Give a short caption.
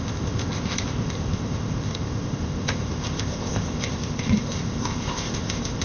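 Scattered small clicks and taps of hands handling a metal-and-plastic robot kit and a small screwdriver, with a few louder clicks here and there, over a steady low hum.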